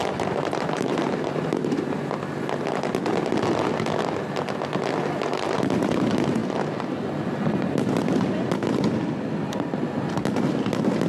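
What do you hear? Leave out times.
Fireworks display: shells launching and bursting in quick succession, a dense run of bangs and crackling.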